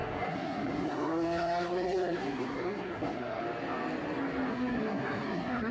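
Racing car engine at full throttle, its note rising steadily for about three seconds, breaking sharply as a gear change comes, then falling in pitch as the car slows or passes away.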